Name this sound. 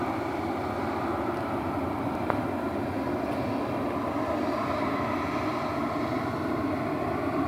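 jet engine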